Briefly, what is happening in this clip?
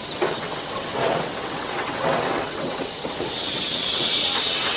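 Steam hissing from the ex-Queensland Railways D17 steam locomotive No. 268, steady.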